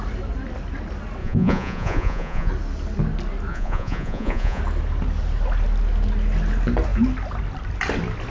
sounds of sea and night walkers, little owl, walk inside of concrete pool